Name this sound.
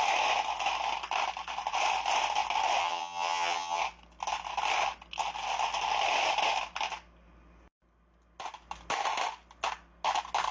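crystal stones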